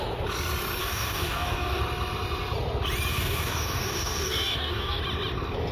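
Steady low outdoor rumble with faint wavering chirps above it, changing abruptly at several cuts.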